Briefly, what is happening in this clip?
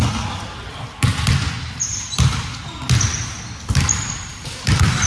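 Basketballs bouncing on a wooden indoor court, about ten irregular thumps that echo in the large hall, with a few brief high sneaker squeaks on the floor.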